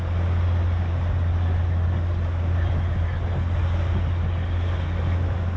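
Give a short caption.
Motorboat engine running at a steady speed, a constant low drone, with water and wind noise on the microphone.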